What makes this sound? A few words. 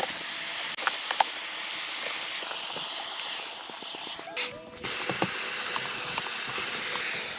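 vacuum cleaner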